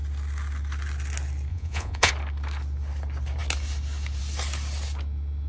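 Protective paper wrap being peeled and handled on a new iPad 9th generation: crackly rustling and scraping with a sharper crinkle a little over two seconds in, over a steady low hum.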